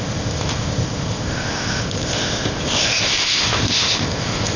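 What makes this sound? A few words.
sticker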